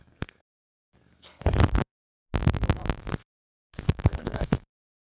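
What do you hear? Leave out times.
Rustling and knocking from a Santa hat being pulled on and adjusted over a headset, heard in short broken bursts with dead silences between them: the recording keeps dropping out.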